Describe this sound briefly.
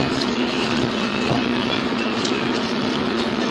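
A person chewing food with the mouth closed, giving about five sharp, scattered mouth clicks and smacks over a steady low hum.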